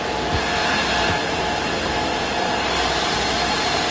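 Steady background hum and hiss of the recording room, with two faint low thumps, about half a second and about a second and a quarter in.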